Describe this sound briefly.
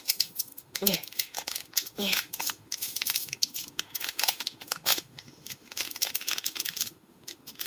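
Foil booster-pack wrapper crinkling in the fingers as it is worked at to tear it open, in short irregular crackles.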